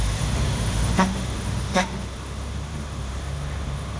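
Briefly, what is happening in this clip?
Heavy diesel engines of dump trucks and a bulldozer running with a steady low rumble.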